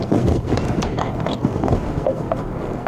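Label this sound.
fizzing soda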